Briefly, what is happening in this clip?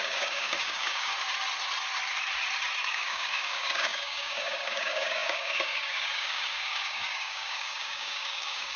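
Battery-powered Plarail toy trains running on plastic track.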